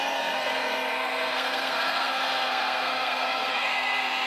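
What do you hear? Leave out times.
Radio-controlled Liebherr 970 model excavator working its boom and log grapple.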